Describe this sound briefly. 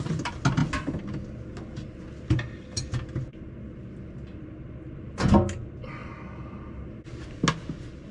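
Scattered knocks, bumps and clunks of a stainless steel sink being worked up into its wooden countertop cutout from inside the cabinet below.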